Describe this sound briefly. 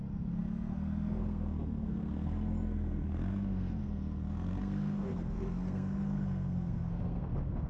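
Off-road vehicle engine running continuously, its pitch rising and falling again and again.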